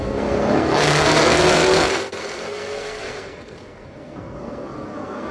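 Veritas RS III's BMW V8 accelerating, its note rising in pitch and swelling to its loudest with a rushing noise about half a second in. It then drops abruptly to a quieter, steady drone.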